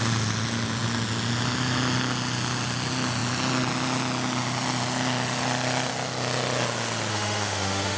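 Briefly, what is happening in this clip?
Ford 7000 tractor's turbocharged diesel engine at full throttle under load, pulling a sled.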